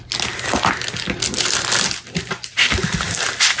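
Clear plastic film on a diamond painting canvas crinkling and rustling as the canvas is unfolded and flattened by hand.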